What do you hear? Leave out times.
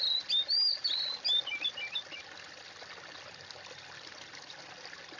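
Water trickling steadily.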